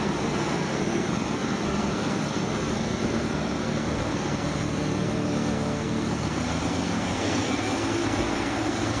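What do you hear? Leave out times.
Claas Lexion combine harvester's diesel engine running loud and steady close by.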